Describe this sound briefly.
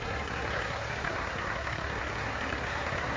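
Case International tractor's diesel engine running steadily close by while pulling a mounted plough.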